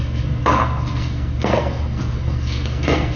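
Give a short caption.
Pickleball rally.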